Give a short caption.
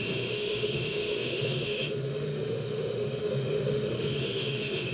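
Wire-brush bench grinder switched on and running steadily.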